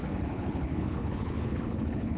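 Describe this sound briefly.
Steady hubbub of a large outdoor crowd over a continuous low engine-like rumble, with no single voice or event standing out.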